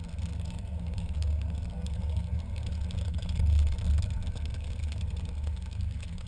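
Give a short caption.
Mazda MX-5 Miata driving with the top down, heard from the open cockpit: a steady low rumble of engine and road noise.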